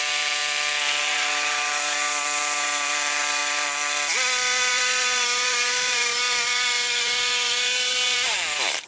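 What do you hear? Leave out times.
Woodland Mills HM122 bandsaw mill's gas engine running steadily with the band blade sawing a spruce log.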